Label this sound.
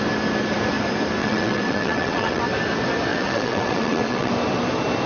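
shredder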